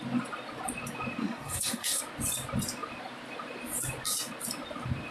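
Deck of oracle cards being handled and split: faint scattered clicks and taps of the card edges, in small clusters, a few of them about two seconds in and again about four seconds in.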